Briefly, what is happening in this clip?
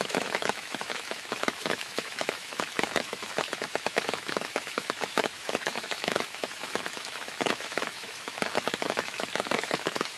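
Heavy rain falling, with a dense, steady crackle of drops striking a nearby surface.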